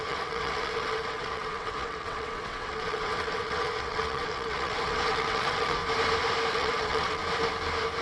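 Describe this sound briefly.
Onboard sound of a Honda NC750S DCT's parallel-twin engine running at a steady cruise under wind and road noise, with a steady whine holding one pitch. It grows gradually louder.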